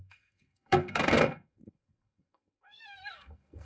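A young kitten meows once, about three seconds in: a short call that rises and then falls in pitch. About a second in, before the meow, there is a louder brief clatter, the loudest sound here.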